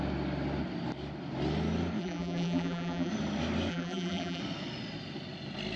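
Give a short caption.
Cummins N14 inline-six diesel engine of a semi truck running, its pitch rising and falling several times as the engine speed changes.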